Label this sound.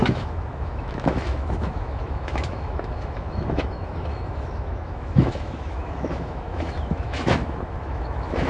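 spade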